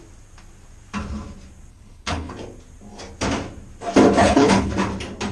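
Metal top section of a Utica gas boiler being set back onto the boiler and shifted into place: a few separate clunks, then a louder, longer stretch of scraping and knocking about three and a half seconds in.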